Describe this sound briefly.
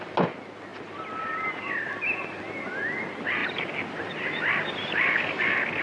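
A few sharp knocks.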